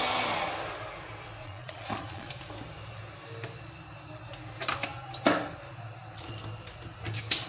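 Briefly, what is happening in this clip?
Hot air gun blowing steadily over an Honor 8X's back glass, heating it to soften the adhesive before the panel is opened.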